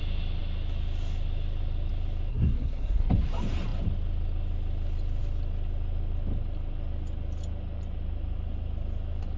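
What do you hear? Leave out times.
Car driving along a road.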